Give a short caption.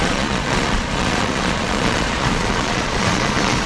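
Steady rushing noise of travel at speed.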